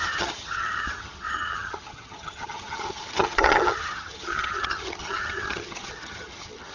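Crows cawing in a series of short harsh caws, three in quick succession, a pause, then four or five more. A sharp knock sounds about three and a half seconds in.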